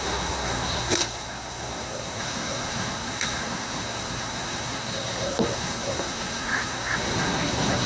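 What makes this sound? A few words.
golf club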